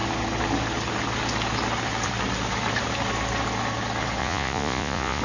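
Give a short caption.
Sweet potato slices deep-frying in hot oil: a steady crackling sizzle.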